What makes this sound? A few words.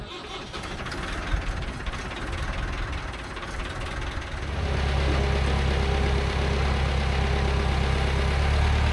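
tractor engine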